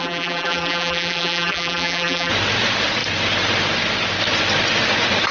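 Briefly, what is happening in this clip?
Cherry tomatoes and diced onion sizzling in hot oil in a frying pan, with a steady crackling hiss as they are stirred with a silicone spatula. A few sharp clicks of the spatula against the pan.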